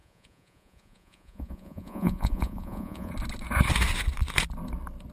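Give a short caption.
Knocks, bumps and scraping on a plastic sit-on-top kayak as a person crouches and sits down into its seat close to the mounted camera.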